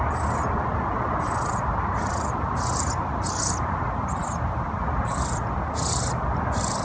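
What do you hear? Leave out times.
Fledgling songbird begging.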